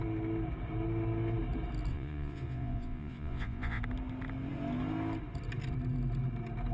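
BMW E46 M3's S54 straight-six engine breathing through a CSL carbon airbox, heard from inside the cabin while lapping a circuit, muffled by a sealed GoPro waterproof housing. The engine note drops in pitch about two and a half seconds in, holds lower, then climbs again near the end.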